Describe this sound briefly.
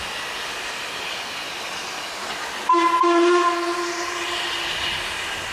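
Steam locomotive sounding one short whistle blast.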